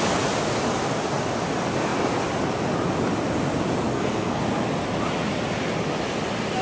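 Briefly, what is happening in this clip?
Surf breaking steadily on rocks, with a juvenile gull's short, high, thin begging cries.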